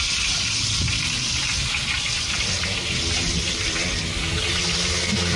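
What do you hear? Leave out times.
Food cooking in a large steel wok over a fire.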